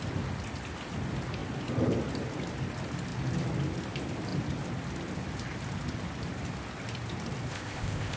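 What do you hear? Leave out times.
Rain falling steadily during a thunderstorm, with low thunder rumbling through it.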